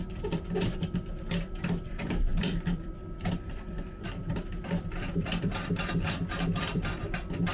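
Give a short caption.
Irregular clicks and knocks of hand work on a train toilet's vacuum breaker as its diaphragm assembly is reseated on the studs, with a few sharper knocks, over a steady low hum.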